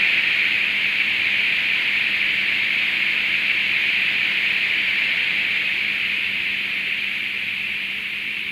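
An ÖBB class 1010 electric locomotive's cooling-fan (blower) sound at fan stage 2, played by a ZIMO MS500 sound decoder through the tiny 12 x 8 x 5 mm speaker of a stationary Fleischmann N-scale model. It is a steady hiss with a faint low hum underneath, slowly fading.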